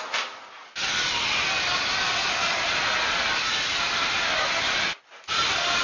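Handheld electric planer running and cutting along a long timber mast blank: a loud, steady, hissing whir that starts suddenly about half a second in, breaks off briefly about four and a half seconds in, then resumes.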